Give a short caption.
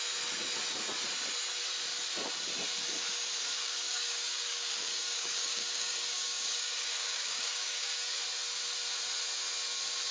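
Radio-controlled helicopter on a test stand, its motor, gears and rotor head whining.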